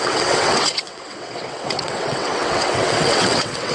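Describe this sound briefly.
Mountain stream rushing over rocks, a steady hiss of running water whose level drops abruptly and builds again several times.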